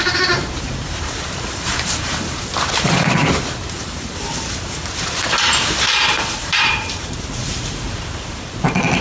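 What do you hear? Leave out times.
Sheep bleating on and off, from newborn twin lambs and their ewe, with rustling and light knocks as a lamb is handled into a weighing sling.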